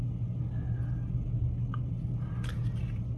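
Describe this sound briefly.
Steady low background hum, with a few faint small clicks.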